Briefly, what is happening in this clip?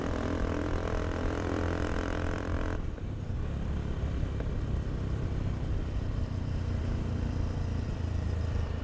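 Motorcycle engine running steadily under throttle.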